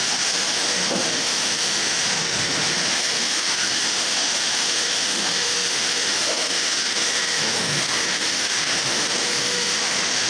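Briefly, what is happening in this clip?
Loud, steady din of lumber-mill machinery as a random width stacker attachment moves boards off a rollcase, with a faint constant hum under it.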